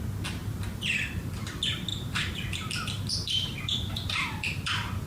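Pet budgerigar chirping and chattering softly, a string of short, scattered high chirps.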